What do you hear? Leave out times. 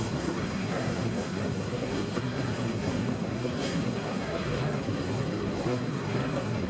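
Loaded double-stack intermodal freight cars roll past, the wheels making a steady, loud noise on the rails.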